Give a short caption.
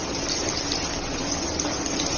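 Hot oil sizzling and crackling in woks, with eggplant slices shallow-frying and a fish curry bubbling, a steady hiss with fine crackles throughout.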